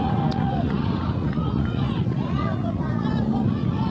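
Indistinct chatter of many voices from players and spectators around a soccer field, with wind rumbling on the microphone.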